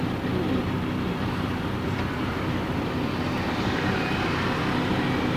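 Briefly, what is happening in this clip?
Engine and road noise from inside a moving vehicle's cab.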